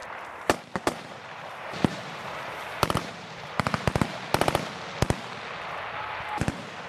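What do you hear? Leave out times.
Rifle fire: irregular single sharp shots and short quick strings of shots.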